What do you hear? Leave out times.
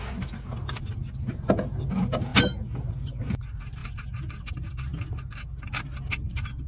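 Metal tools clicking and knocking against the underside of a truck.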